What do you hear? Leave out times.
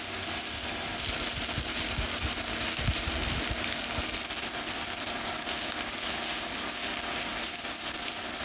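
Eggs and onion sizzling in a frying pan while a silicone spatula stirs and scrapes through them, with fine crackles throughout.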